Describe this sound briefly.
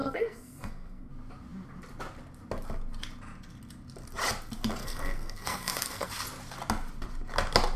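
Upper Deck hockey card pack wrappers being torn open and crinkled, with cards shuffled and handled in irregular rustling bursts.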